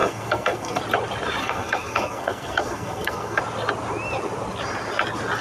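Spinning reel clicking at uneven intervals as a hooked carp is played in on the line.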